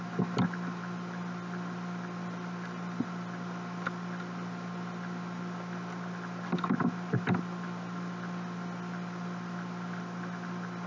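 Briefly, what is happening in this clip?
Computer mouse clicking in four short groups of two to four quick clicks, over a steady electrical hum from the recording setup.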